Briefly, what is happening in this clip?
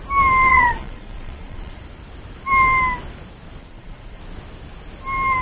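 Three-week-old Old English Sheepdog puppies whimpering.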